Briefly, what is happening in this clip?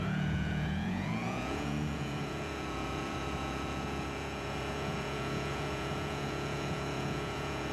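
Honda ST1100's V4 engine idling.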